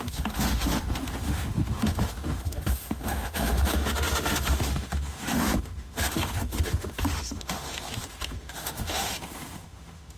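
Cardboard box scraping and rustling as a new squirrel-cage blower wheel is handled inside it, with a low rumble of handling noise. It is loudest in knocks about three and a half and five and a half seconds in and fades near the end.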